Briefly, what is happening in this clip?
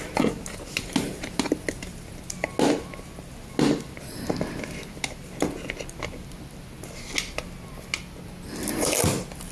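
Packaging being handled: irregular rustling and crinkling of plastic wrap.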